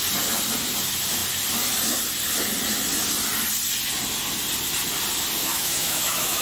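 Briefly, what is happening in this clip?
Pressure-washer wand spraying a high-pressure jet of water against a pickup's tyre, wheel well and body panels: a steady loud hiss, with a low steady hum underneath.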